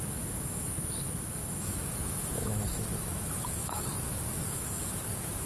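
Insects shrilling steadily at a high pitch, with a few faint short chirps, one sharper about three and a half seconds in, over a low rumble.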